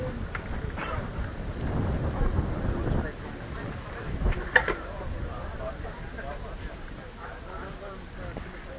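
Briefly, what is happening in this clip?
Carbon recumbent trike rolling over brick paving.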